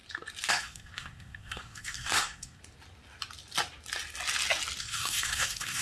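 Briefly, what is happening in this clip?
Clear plastic wrapping being torn open and crinkled by hand.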